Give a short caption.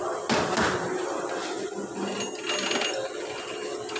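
Metal transmission parts of a Toyota RAV4 CVT being handled: light metallic clicks and clinks.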